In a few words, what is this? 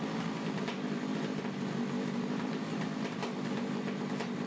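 dirt bike engine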